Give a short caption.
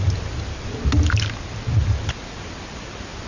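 Metal spoon scraping chunks of fish out of a ceramic bowl into a pot of chowder and stirring them in, with irregular clinks and scrapes against the bowl and pot and low knocks of handling.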